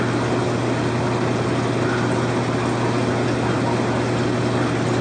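Steady low hum with an even hiss from the aquarium pumps and filtration running in a fishroom.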